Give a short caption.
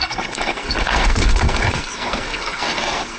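Mountain bike riding down a rocky dirt trail: tyres rolling and scrubbing over dirt and rock, with knocks and rattles from the bike and wind rumbling on the helmet camera's microphone. Several louder, bumpier stretches come through.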